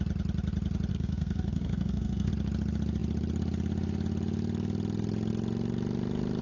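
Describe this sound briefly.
A 1995 Kawasaki Vulcan 750's V-twin engine running under way.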